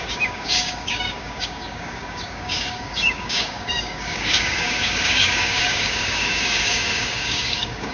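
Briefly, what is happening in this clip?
Wild drongo calling from a tree: short, sharp calls scattered through.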